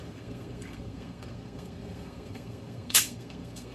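Handling of a cardboard MacBook Pro box and its wrapping: faint rustles and small clicks, then one sharp snap about three seconds in, over a steady low hum.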